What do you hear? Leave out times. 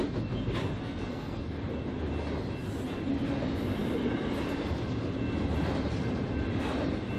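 BNSF freight train cars rolling past, wheels clicking irregularly over the rail joints, with a thin steady high tone running through most of it.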